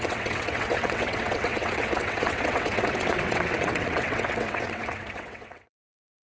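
Crowd clapping, a dense patter of many hands. It fades out near the end and then cuts to silence.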